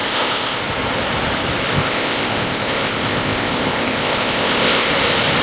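Sea surf breaking and washing over a rocky shore, a steady rush of water that swells a little toward the end.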